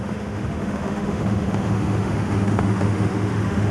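Steady electrical hum over a hiss, slowly growing louder: the cyclotron's high-frequency oscillator installation powering up.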